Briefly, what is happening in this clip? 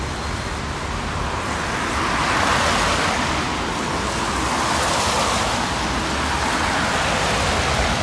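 Road traffic.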